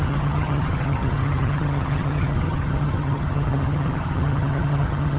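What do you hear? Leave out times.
Semi-truck's diesel engine idling with a steady low rumble.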